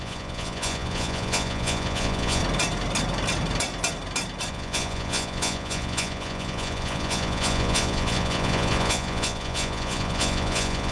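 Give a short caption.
Farmall Super H tractor's four-cylinder engine idling steadily out of a vertical chrome exhaust stack, with a fast, even stream of sharp ticks as the flapper rain cap on top bobs and taps on the exhaust pulses.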